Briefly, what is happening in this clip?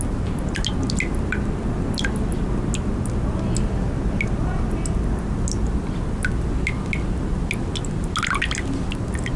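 Water trickling gently from a dragon-shaped spout into a shrine's chōzuya purification basin.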